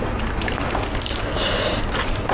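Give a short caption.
Close, wet eating sounds of rice with curries: chewing, lip smacks and the squish of soft food, as irregular small clicks.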